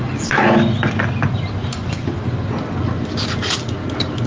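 A cleaver chops through the end of a green plantain onto a plastic cutting board with one sharp knock about half a second in. Scattered light clicks and scrapes follow as the knife works at the plantain's peel against the board.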